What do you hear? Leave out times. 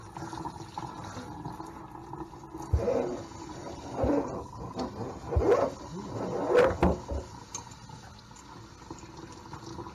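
Kitchen tap water running from a pull-down sprayer, splashing through wet dreadlocks into a stainless-steel sink.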